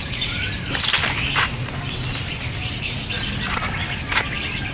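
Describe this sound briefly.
Outdoor ambience of faint, scattered bird chirps.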